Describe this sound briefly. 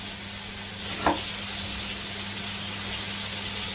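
Chicken nibbles sizzling in oil in a frying pan, a steady hiss.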